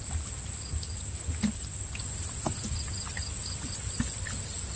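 Hands working through wet mud and shallow water: soft squelches and light splashing with a few scattered clicks, over a low rumble.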